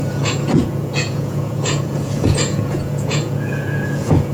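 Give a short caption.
Clothes rustling as they are handled and packed into clear plastic storage boxes, with three soft knocks, over a steady low hum.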